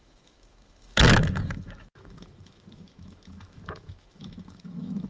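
Band-powered speargun fired underwater at a grouper: one sudden loud crack about a second in that rings away over about a second. After it, low uneven water noise as the speared grouper is handled on the shaft.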